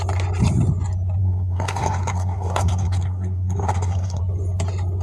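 Small cardboard box being handled and opened by hand: scraping and rustling with a few sharp clicks, over a steady low hum.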